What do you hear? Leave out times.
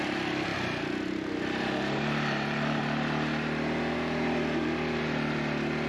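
ATV engines running under way on a snowy trail.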